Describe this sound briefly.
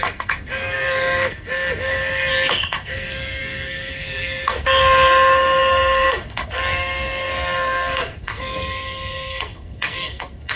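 Small DC motor in a homemade toy air conditioner running with a steady high whine. It cuts out and restarts several times, with short clicks at the breaks.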